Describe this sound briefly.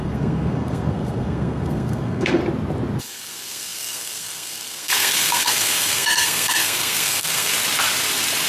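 Beef slices, onions and carrots sizzling in a hot stainless steel pan.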